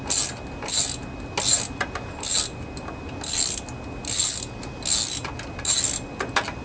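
Hand ratchet wrench clicking in short runs, about ten back-strokes a little over half a second apart, as it unscrews a spark plug; the clicking stops near the end.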